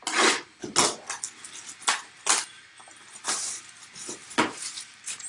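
Clear plastic shrink-wrap being torn and peeled off a cardboard trading-card box, a run of irregular crinkles and rustles.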